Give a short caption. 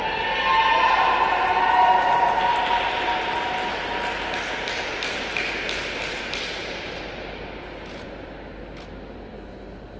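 Spectators cheering and clapping.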